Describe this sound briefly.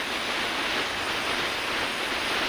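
Oxy-acetylene welding torch flame hissing as it heats an aluminium motorcycle crankcase.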